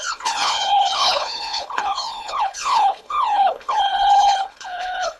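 Young chocolate Labrador puppies whining: a rapid string of high, falling cries, some overlapping and a few held for about half a second, easing off for a moment near the end.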